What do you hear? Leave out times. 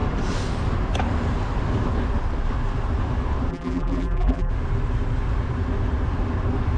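Steady low wind rumble on an action camera's microphone while riding a bicycle, with road and traffic noise underneath.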